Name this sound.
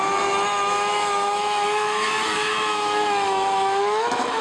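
motorcycle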